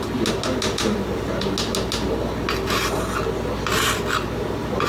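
Measuring spoon scooping and scraping inside a can of baking powder: a run of sharp clicks as the spoon knocks against the can, with short scraping rasps about four seconds in and again near the end.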